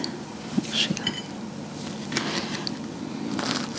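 A serrated bread knife sawing through a baked muffin on a wooden cutting board, with a few light knocks about a second in and soft scratchy strokes later on.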